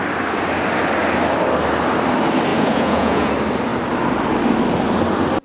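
Loud, steady road traffic noise from vehicles on the street, cutting off suddenly near the end.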